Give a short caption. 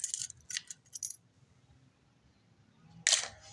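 Metal wristwatches with link bracelets and bangles jangling and clinking as they are rummaged through and shaken in the hand, in about six separate bursts with near silence between them.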